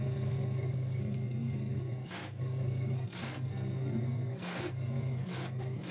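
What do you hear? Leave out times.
Overlock machine (serger) running as it stitches and trims a fabric side seam.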